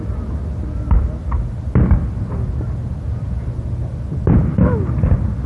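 Aerial fireworks shells bursting: a series of sharp bangs, about five, with two close together near the end, over a steady low background rumble.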